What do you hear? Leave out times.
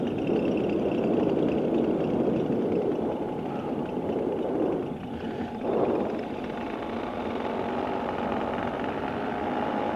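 Paramotor's two-stroke engine and propeller running steadily in flight.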